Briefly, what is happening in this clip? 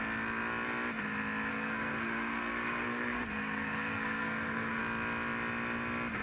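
Onboard sound of an open-cockpit prototype race car's engine at racing speed.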